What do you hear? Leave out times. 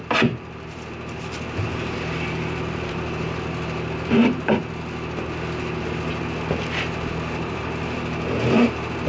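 A metal file drawn quickly back and forth along a panel edge, trimming off the excess iron-on edge banding.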